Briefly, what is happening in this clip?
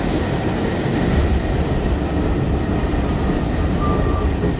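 New York City subway train running along the tracks, heard from inside the car: a loud, steady low rumble of wheels and running gear.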